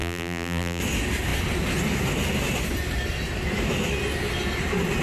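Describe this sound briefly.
Autorack freight cars rolling past close by: a steady rumble and clatter of steel wheels on rail, pulsing in a regular rhythm as the wheel sets go by.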